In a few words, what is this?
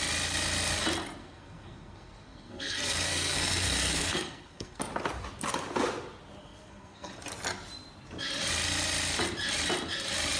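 sewing machine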